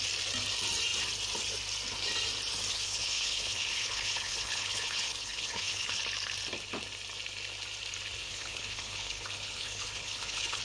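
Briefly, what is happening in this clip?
Raw chicken pieces and sliced onions frying in hot oil in a pan.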